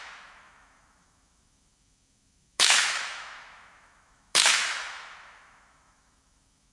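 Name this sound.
rifle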